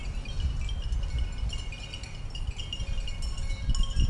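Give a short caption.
Wind buffeting the microphone in a low, uneven rumble, with a steady high-pitched tinkling ringing over it.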